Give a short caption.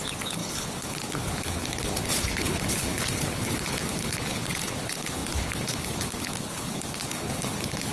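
Campfire of burning wood crackling steadily, with frequent sharp pops and snaps over a soft hiss.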